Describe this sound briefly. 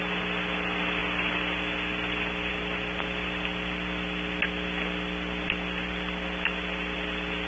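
Barn owl owlets in the nest cavity.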